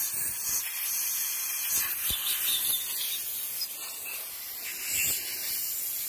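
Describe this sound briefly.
Compressed-air blow gun hissing in long blasts as it blows out the oil galleys and bearing saddles of a washed Willys L134 engine block, clearing dirt that would otherwise ruin the new bearings.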